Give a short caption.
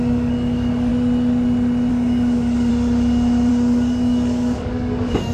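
Peterbilt rollback tow truck running its bed hydraulics and winch, a strong steady whine over the engine's rumble as the winch lets a wheeled toolbox down the tilted bed.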